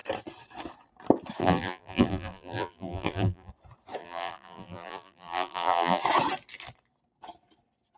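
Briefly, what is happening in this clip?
Cardboard blaster box of 2020 Donruss football cards being torn open along its perforated end flap.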